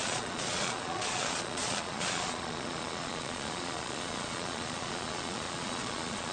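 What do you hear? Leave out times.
Airbrush spraying paint onto a small plastic model part.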